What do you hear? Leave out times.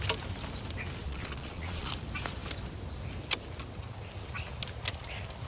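Scattered sharp clicks and snaps of pruning loppers and twigs as branches of a bare pluot tree are handled and cut.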